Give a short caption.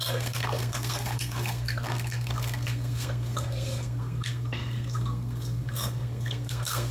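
Crunchy hot chips being chewed: a continuous run of small crackling crunches, with a few louder bites.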